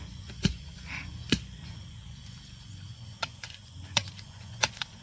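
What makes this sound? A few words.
cassava cutting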